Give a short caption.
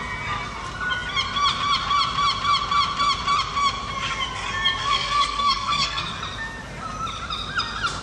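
Gulls calling.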